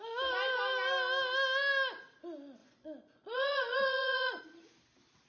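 A young boy's voice making long, wavering, high 'ahh' cries: two drawn-out ones with a few short cries between them. He is imitating the sounds he says he heard through his parents' door.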